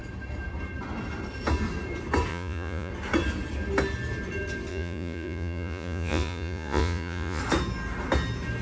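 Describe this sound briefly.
Loaded covered hopper cars of a fast freight train rolling past, a steady low rumble broken by sharp wheel clacks, often in pairs as each truck crosses the rail joints at the level crossing. Faint steady high-pitched tones run underneath.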